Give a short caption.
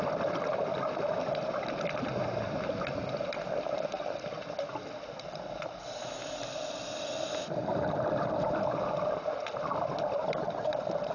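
Scuba diver breathing through a regulator underwater.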